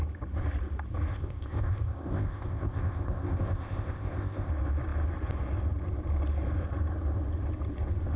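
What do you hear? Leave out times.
Motorboat engine droning steadily under the rushing, spraying water of a wake, heard from an action camera on a wake surfboard, with wind buffeting the microphone.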